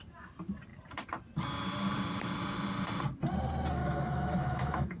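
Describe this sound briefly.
Small electric motor of a mini LG demo front-loading washing machine humming as it turns the drum with water and clothes inside.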